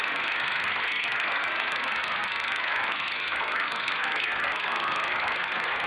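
Steady rushing noise of wind on the microphone and water along the hull of a sailing dinghy under way on choppy water.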